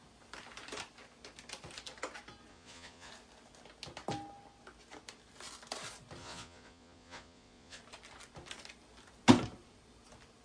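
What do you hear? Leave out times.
Stainless steel colander and mixing bowl being handled while raw chicken pieces are moved: scattered knocks and clatters of metal.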